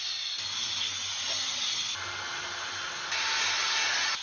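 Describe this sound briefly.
Handheld power tools working a large block of ice: a small rotary tool's cutting disc grinding into the ice and an electric drill boring into it. The sound comes in several stretches that change abruptly from one to the next.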